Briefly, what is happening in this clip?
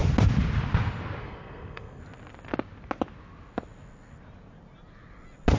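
Japanese aerial firework shells (4-go and 5-go) bursting.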